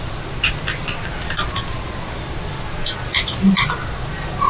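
Computer mouse clicking: several short, sharp clicks scattered across a few seconds, some in quick pairs, over a faint low hum.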